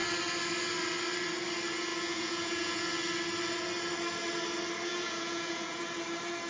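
DJI Mavic Mini drone's propellers humming steadily in flight, a steady buzzing drone note that gets a little quieter toward the end.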